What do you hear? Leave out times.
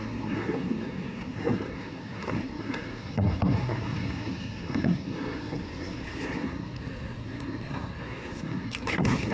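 A canoe on moving floodwater: a handful of sharp wooden knocks against the canoe's hull.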